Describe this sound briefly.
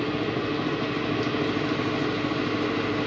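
CNC lathe running a turning cycle: the spindle spins a steel bar while a turret tool cuts it, giving a steady machine whine with several held tones.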